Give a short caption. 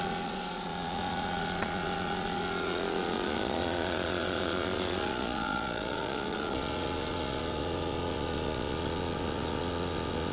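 Electric machinery humming steadily: the air compressor and ducted extraction fan running for spray painting.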